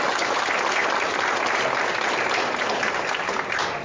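Audience applauding and cheering for a graduate as he receives his diploma, a dense, steady clapping that fades out near the end.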